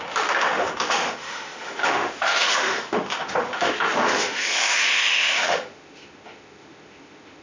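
Stiff clear plastic packaging crackling and clattering as it is opened and a rifle stock is pulled out, with a longer scraping slide near the end. It stops suddenly about five and a half seconds in, leaving quiet room tone.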